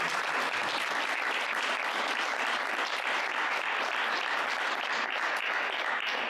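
A roomful of people applauding steadily, dying away about six and a half seconds in.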